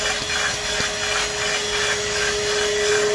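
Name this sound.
coffee roaster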